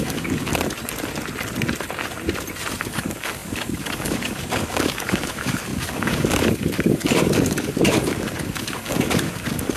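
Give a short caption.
Hooves of a pair of harnessed donkeys clip-clopping on a gravel road, over the crunch and rumble of the cart's wheels on the gravel.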